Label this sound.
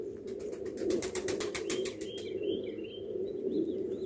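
woodpecker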